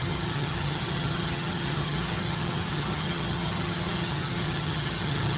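Steady low mechanical hum of a running motor, over a faint constant hiss.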